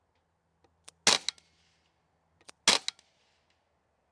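KalibrGUN Springbok .22 semi-automatic PCP air rifle firing two shots about a second and a half apart. Each shot has a short click just before and just after it.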